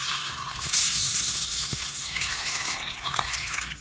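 Water poured in a steady stream from a steel vessel into a steel bowl of dry urad dal and rice, splashing onto the grains as the bowl fills, to soak them.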